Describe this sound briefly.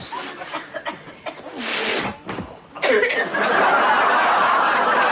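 Live audience laughing.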